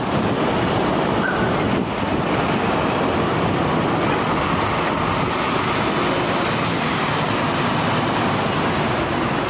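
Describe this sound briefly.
City street traffic noise: a steady wash of passing cars and vans.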